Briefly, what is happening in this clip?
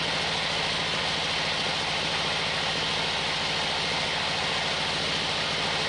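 Band sawmill running steadily as its blade cuts through a large log: a constant machine drone with a strong hiss from the saw.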